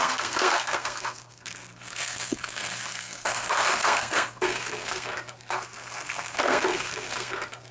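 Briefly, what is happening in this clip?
Plastic packaging of savoiardi ladyfinger biscuits crinkling in irregular bursts as the packets are opened and emptied.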